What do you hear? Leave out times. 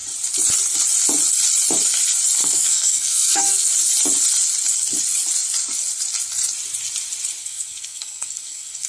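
Sliced onions and green chillies sizzling in hot oil in a steel pan, with a utensil clicking and scraping against the pan as they are stirred.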